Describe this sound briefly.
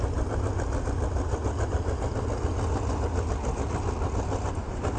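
SRT GEA-class GE diesel-electric locomotive 4530 pulling a passenger train away from the station, its engine working under load with a steady low rumble.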